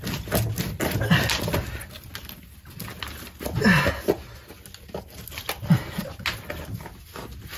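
Broken concrete and gravel scraping and clicking as an old cast iron P-trap is wiggled loose by hand, with a few short grunts of effort.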